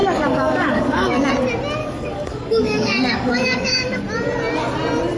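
People talking at a table, with high-pitched children's voices rising and falling loudly about half a second in and again midway, over background chatter.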